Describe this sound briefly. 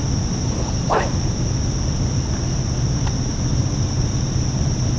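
Steady high-pitched chorus of insects such as crickets, with a faint low hum underneath.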